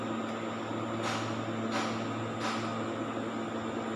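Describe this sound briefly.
An INVT HT33120 three-phase UPS running on its inverter at light load: steady cooling-fan noise with a constant electrical hum.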